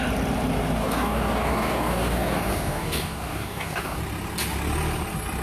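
JCB backhoe loader's diesel engine running steadily as the machine drives and turns, with a faint rising whine about half a second in and a few sharp knocks.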